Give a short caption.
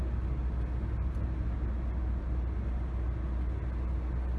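Car driving steadily on an asphalt road, heard from inside the cabin: an even, deep rumble of engine and tyre noise.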